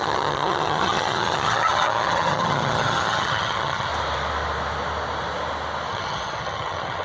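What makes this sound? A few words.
turkey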